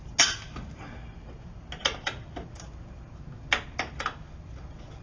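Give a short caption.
Scattered clicks and metal clinks of a wrench working the bolts at the top of a Jeep Cherokee XJ's rear liftgate as it is being removed.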